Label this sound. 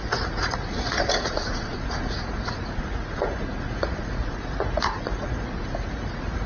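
clicks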